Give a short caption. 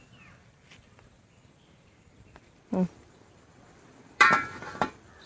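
Iron wok set down on a sheet-metal wood stove.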